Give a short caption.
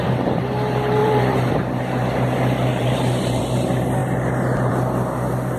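Engine of a wooden river passenger boat running steadily under way, a constant low drone with the rush of water and wind along the open sides.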